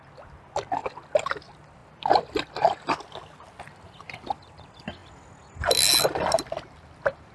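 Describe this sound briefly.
A small hooked rainbow trout splashing at the surface in several short flurries while it is played on a light spinning rod, mixed with clicks and brief buzzes from the spinning reel.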